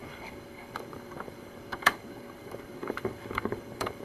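Light clicks and taps of an Ethernet cable's plug being handled and pushed into the port of a Ubiquiti UniFi NVR. There is one sharper click about two seconds in and a flurry of small clicks near the end, over a faint steady hum.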